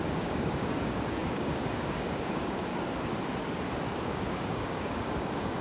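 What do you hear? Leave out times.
Ocean surf breaking and washing in steadily.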